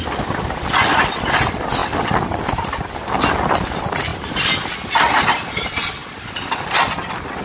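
CAT 426F backhoe loader's backhoe bucket digging through soil and broken concrete rubble, with about half a dozen sharp scrapes and clanks of the steel bucket and teeth against rubble over the engine's steady running.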